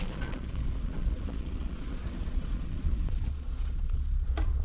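Wind buffeting the microphone of a moving bicycle, over a steady low rumble of tyres rolling on a rough, corrugated track, with a few sharp rattling clicks near the start and one near the end.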